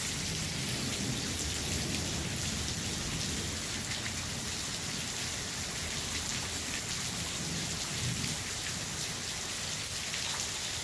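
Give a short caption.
Steady rain hissing through a thunderstorm.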